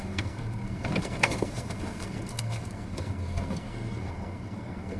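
Outboard motor idling steadily, with a few light clicks and rattles of a wire catfish net being handled in the aluminum boat.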